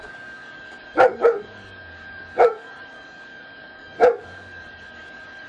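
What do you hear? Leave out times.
A dog barking: about a dozen short, loud barks, some single and some in quick pairs, at irregular intervals. A steady high-pitched tone runs underneath.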